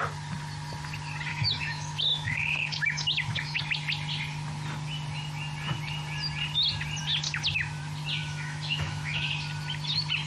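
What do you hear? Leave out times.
Dawn birdsong: several small birds chirping and trilling in short, scattered phrases, over a faint steady hum.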